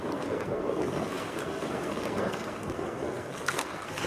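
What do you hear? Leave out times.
Wind and choppy waves on open water, with wind buffeting the microphone: a steady rushing noise as whitecaps start to build.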